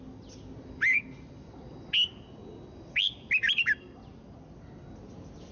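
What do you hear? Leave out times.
Red-whiskered bulbul singing.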